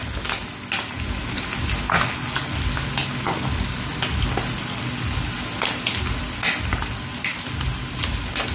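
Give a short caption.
Small whole sprats frying in hot oil in a nonstick frying pan.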